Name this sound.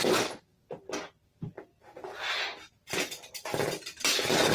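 Lego pieces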